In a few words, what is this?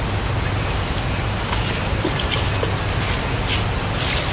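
insect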